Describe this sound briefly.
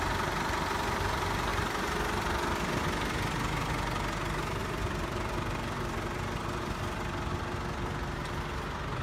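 Ford 7740 tractor's diesel engine running steadily up close.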